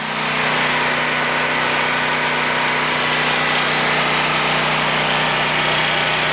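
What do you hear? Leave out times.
Predator 8750 portable generator's single-cylinder gasoline engine running steadily under load, powering a whole house.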